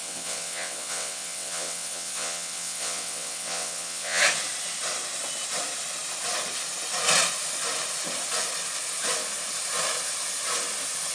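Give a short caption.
Finnish Hr1 steam locomotive No. 1009 drawing slowly past at low speed, its steam hissing steadily over an even, pulsing beat that grows louder as the engine comes near.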